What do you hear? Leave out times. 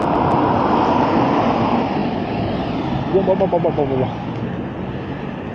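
Street traffic noise, a car passing close by and fading away.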